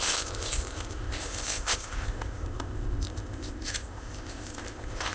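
Footsteps crunching unevenly on dry ground, over a constant low rumble.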